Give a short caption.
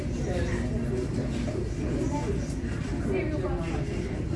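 Indistinct chatter of several people over a steady low rumble.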